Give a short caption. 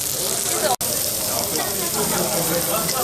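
Pork cuts sizzling on a round Korean barbecue grill plate, with voices chattering behind.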